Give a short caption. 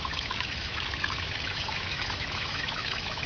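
Shallow water trickling steadily over rocks.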